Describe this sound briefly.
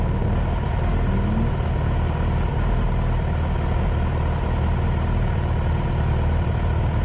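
Car engine heard from inside the cabin.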